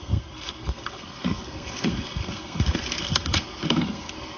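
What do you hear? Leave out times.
A screwdriver and fingers working on a sand-encrusted plastic RC boat hull: scattered clicks, taps and gritty scraping.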